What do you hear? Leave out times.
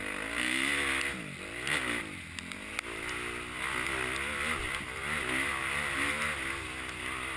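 Motocross bike engine heard from the rider's helmet, revving up and falling off again and again as the rider opens and closes the throttle and shifts gear.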